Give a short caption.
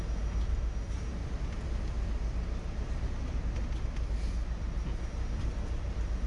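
Steady low rumble of a moving tour bus, its engine and road noise heard from inside the cabin.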